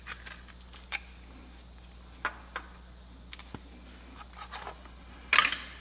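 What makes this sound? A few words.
pry bar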